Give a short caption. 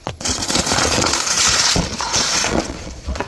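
Cardboard toy box being opened and emptied: rustling and scraping of the packaging, with a clear plastic bag of parts crinkling as it is pulled out.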